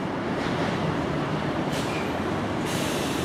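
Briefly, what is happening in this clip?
Melbourne W-class tram running along street track, its steel wheels rolling over the rails.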